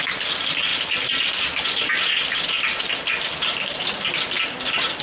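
Chakali dough frying in hot oil in a kadai: a steady, dense crackling sizzle.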